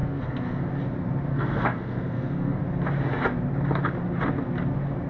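Steady low hum with scattered light knocks and rustles as cardboard cases of stock are handled.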